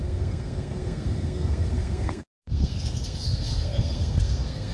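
A low, uneven rumble, and after a brief dropout about two and a half seconds in, birds chirping over it.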